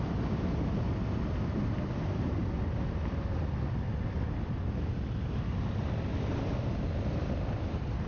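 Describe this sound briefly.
KTM 1290 Super Adventure's V-twin engine running as the motorcycle travels along the road, heavily mixed with wind rushing over the microphone.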